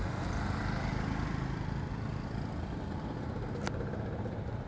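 Small vehicle engine running steadily while driving, with road and wind noise. A single brief click sounds near the end.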